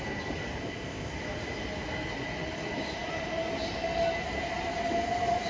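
Electric train running, with a continuous low rumble, a steady high whine, and a motor whine that rises slowly in pitch through the second half.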